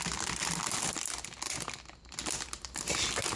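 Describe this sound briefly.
A baby crinkling and crumpling a foil bag in her hands, in irregular bursts of rustling.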